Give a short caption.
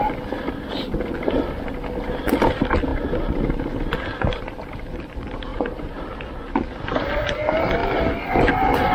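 Canyon Spectral:ON e-mountain bike riding a leaf-covered trail: the mid-drive motor whines, its pitch gliding up and holding as the assist pulls, over rolling tyre noise and rattling knocks from the bike over bumps.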